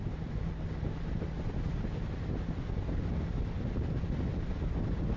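Steady low road rumble of a car cruising at motorway speed, about 110 km/h: tyre and wind noise picked up by a dashcam's microphone, with a faint steady hum under it.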